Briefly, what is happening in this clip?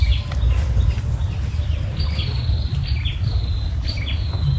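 Birds calling with many short, falling chirps, repeated all through, over a steady low rumble.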